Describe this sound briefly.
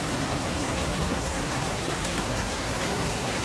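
Steady, even outdoor hiss with no changes in level, with a few faint, very short high chirps from small birds scattered through it.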